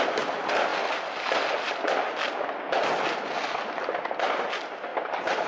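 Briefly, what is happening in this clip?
A dense, unbroken barrage of New Year's fireworks: many overlapping bangs and crackles from aerial bursts and firecrackers, with no pause.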